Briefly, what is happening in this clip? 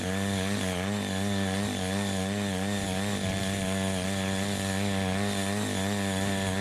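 Small gasoline engine of a CHING YEE CY80 walk-behind mini cultivator running under load as its rotary tines till soil and weeds.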